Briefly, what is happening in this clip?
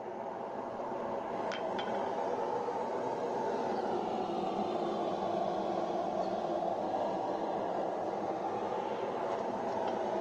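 Hand hammer drawing out the red-hot wrought-iron rein of a pair of tongs on an anvil.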